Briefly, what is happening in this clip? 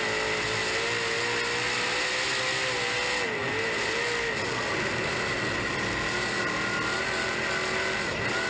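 Dirt late model race car's V8 engine at racing speed, heard loud from the in-car camera, its note dipping and rising again several times through the lap with a steady high whine over it.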